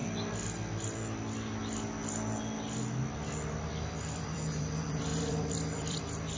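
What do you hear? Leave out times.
Evening chorus of insects: a steady high-pitched trill with rapid, evenly pulsed chirps above it, and a few short bird chirps scattered through.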